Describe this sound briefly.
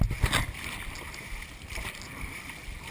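Dragon boat under paddle: a steady rush of water and paddling noise heard through a camera fixed to the boat.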